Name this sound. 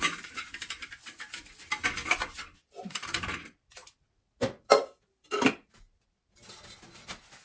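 toilet brush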